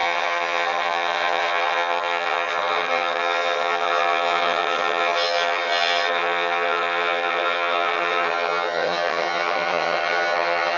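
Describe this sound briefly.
Radio-controlled scale Caterpillar wheel loader's electric drive running: a steady, dense mechanical whir with rattling.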